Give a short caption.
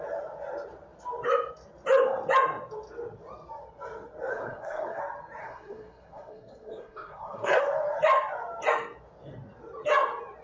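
Shelter dogs in kennel runs barking over and over above a constant din of more barking.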